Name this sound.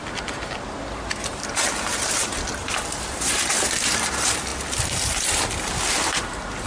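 footsteps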